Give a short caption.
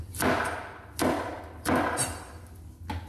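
Broad-bladed kitchen knife chopping fresh red chillies on a wooden cutting board.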